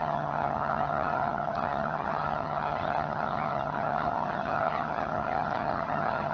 Bosque Del Apache Wildlife Refuge, New Mexico - Sandhill Cranes and Geese at Bosque Del Apache Refuge in New Mexico
Wildlife refuge with 1000's of sandhill cranes and geese stopping by these ponds during their winter migrations. Recorded on a Zoom handheld.
New Mexico, United States of America, 20 January 2019